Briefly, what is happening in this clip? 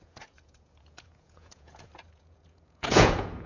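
Reproduction Revolutionary War flintlock musket being loaded and fired. First comes a series of brief handling sounds: the paper cartridge tearing, clicks from the lock and pan, and the ramrod rattling in the barrel.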